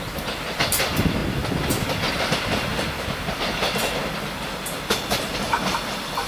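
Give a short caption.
Approaching train running on the rails, with a steady rumble and many short wheel clicks.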